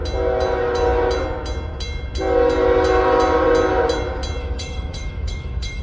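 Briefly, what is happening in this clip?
An approaching Iowa Interstate locomotive sounds its air horn for a grade crossing in a series of long and short chord blasts.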